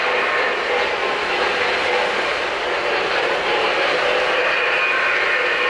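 O-scale three-rail model freight train rolling along the track: a steady rumble of metal wheels on rail, with a faint hum.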